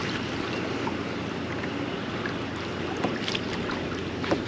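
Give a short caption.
A crankbait cast from a casting rod.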